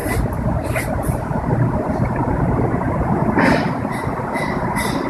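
Steady low background rumble, with a few faint clicks.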